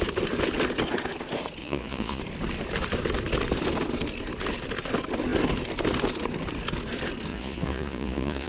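Mountain bike descending a dirt trail: continuous tyre noise on the ground with the bike clattering over bumps, many small knocks throughout.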